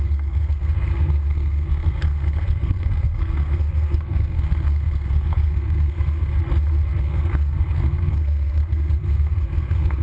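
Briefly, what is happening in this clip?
Steady low wind rumble buffeting the microphone of a camera mounted on a moving road bicycle, mixed with road and tyre noise.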